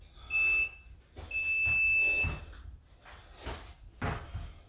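Interval timer beeping a countdown: a short beep, then one long beep of about a second, signalling the start of a 30-second work interval. Then a few soft footfalls of lunges on a rubber gym floor.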